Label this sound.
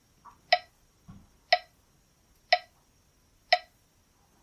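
metronome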